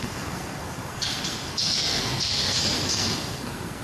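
A bird calling: a quick run of about five short, high-pitched calls, starting a little over a second in and ending around three seconds in, over faint room noise.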